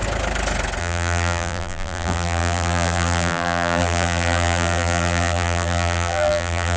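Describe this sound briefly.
Mahindra B 275 DI tractor's three-cylinder diesel engine working hard to haul a heavily loaded trailer through soft mud, its revs rising and falling again and again as it strains.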